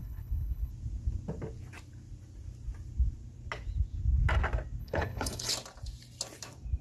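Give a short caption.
Handling of a tape measure and a cordless circular saw on a pine board while measuring for a cut.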